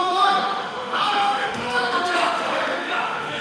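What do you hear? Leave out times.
Basketball bouncing on a hardwood gym floor during live play, with players' voices calling out, echoing in a large gym.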